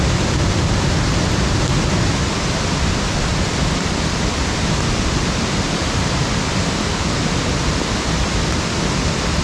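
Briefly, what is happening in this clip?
Steady rushing outdoor noise in a forest campsite, with a few faint crackles from a wood campfire.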